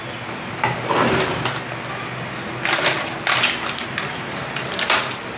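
Eating and table-handling noises: sharp clicks of metal chopsticks against a glass bowl and crinkling of a plastic packet, in a run of short clicks and rustles, with a loud click about half a second in and another near the end.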